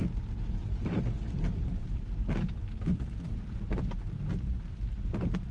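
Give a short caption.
Ford EcoSport driving in the rain: a steady low road and engine rumble, with many irregular ticks of raindrops striking the car.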